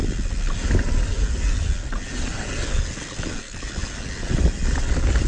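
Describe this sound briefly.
Mountain bike descending a rough trail: the bike's parts rattle and click over the bumps over a steady low rumble of tyres and wind.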